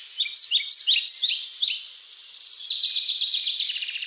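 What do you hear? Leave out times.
A songbird singing in long phrases of rapid high trills and chirps, with short pauses between phrases.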